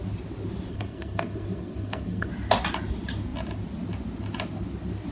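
Light, scattered clicks and taps of plastic Play-Doh tools and a plastic toy press being handled, with one sharper click about halfway through.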